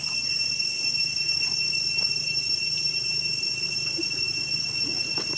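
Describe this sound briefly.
Steady high-pitched drone of insects, one unbroken whine held at the same pitch throughout, over faint scattered clicks and rustles.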